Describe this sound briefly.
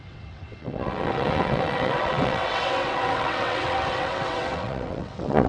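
Air horn of the lead diesel locomotive, CN 3900, sounding a chord of several notes.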